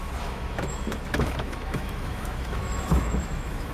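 Dull knocks and thumps from the car body as luggage is loaded into the trunk, the loudest about three seconds in, over a steady low rumble of vehicles.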